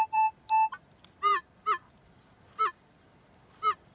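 Minelab metal detector beeping in quick, even pulses of one steady tone through the first second, sounding off over a buried metal target. Then four short honking calls follow, each falling in pitch.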